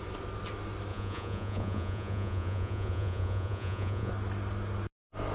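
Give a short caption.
Steady low electric hum of aquarium air pumps driving sponge filters in the fish tanks, with a few faint clicks.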